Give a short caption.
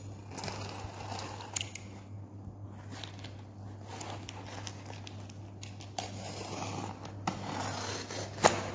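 Utility knife slitting packing tape on a cardboard box, with irregular scraping, tearing and rustling strokes and a few sharp clicks as the box is handled. A low steady hum runs underneath.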